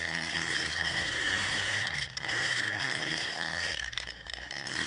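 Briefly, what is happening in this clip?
Jet ski engine revving up and down in repeated surges as the throttle is worked, over a steady rush of water and wind.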